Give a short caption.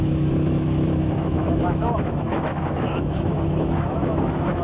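Motorcycle engine running steadily while riding, its pitch rising and easing a little with speed, with wind buffeting the microphone.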